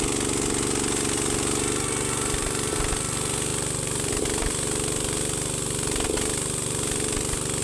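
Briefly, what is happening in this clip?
Small petrol engine of a portable power sprayer running steadily and driving its spray pump while water jets from the spray gun.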